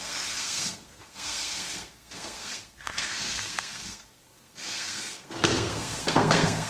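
Cotton bed sheet being swished and smoothed over a mattress by hand, several rustling strokes with short pauses between them. About five and a half seconds in, heavier knocks and thumps begin, like footsteps on wooden stairs.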